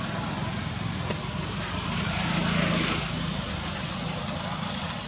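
A small engine running steadily in the background, growing a little louder for about a second halfway through.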